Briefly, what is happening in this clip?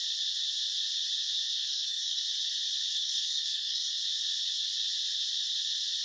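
A loud, steady insect chorus: a dense high buzz that keeps on without a break.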